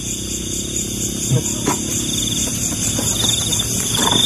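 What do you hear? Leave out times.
Night-time insect chorus, crickets trilling steadily at a high pitch.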